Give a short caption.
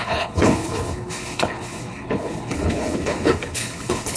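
Knocks and light clatter of kitchen things being handled on a counter.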